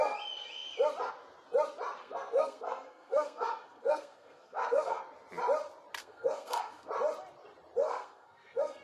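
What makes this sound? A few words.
dog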